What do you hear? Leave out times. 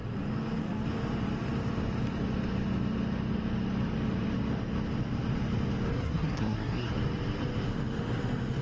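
Engine drone and tyre noise from inside a moving road vehicle.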